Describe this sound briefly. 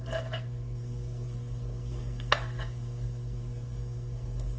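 Sharp clicks and light taps of wooden chopsticks and plastic food containers being handled, with a few soft rustles between, over a low steady hum.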